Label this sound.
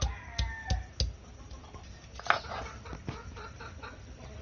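grinding stone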